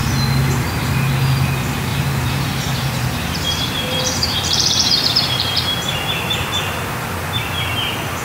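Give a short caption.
Outdoor ambience.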